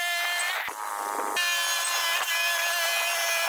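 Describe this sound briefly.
Portable bandsaw sawmill running through a cut: a steady, high-pitched mosquito-like whine, shifting slightly in pitch between a few short stretches.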